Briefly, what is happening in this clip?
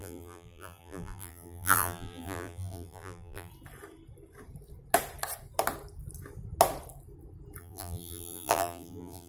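Close-up chewing and mouth sounds of a person eating soft baked eggplant casserole, with a few sharp clicks of a knife and fork against the plate.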